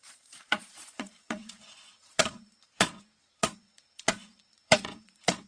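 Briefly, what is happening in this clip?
Repeated chopping strikes, a blade biting into wood.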